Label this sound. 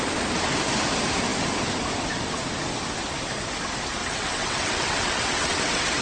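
ocean waves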